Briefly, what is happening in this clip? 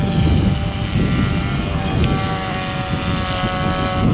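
Electric motor and propeller of a small foam RC airplane whining in flight, the pitch rising and falling as it works the throttle and passes overhead. Gusts of wind rumble on the microphone underneath.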